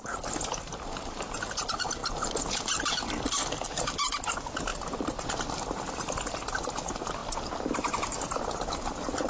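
Bats squeaking and chittering in quick, high-pitched bursts of rapid clicks that come in waves and cut off suddenly at the end.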